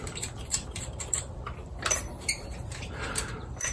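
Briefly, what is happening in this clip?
Irregular clicks, taps and clunks of metal parts and hand tools being handled as a car's air-conditioning compressor is worked loose from its bracket on the engine. The clicks come singly and in short clusters.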